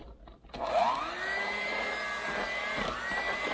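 Proctor Silex electric hand mixer switched on about half a second in, its motor whine rising in pitch and then running steadily as the beaters whip a bowl of mashed potatoes.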